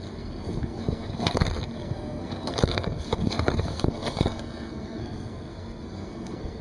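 Kayak paddle strokes splashing in the water, a run of sharp splashes from about one to four seconds in, over steady wind on the microphone.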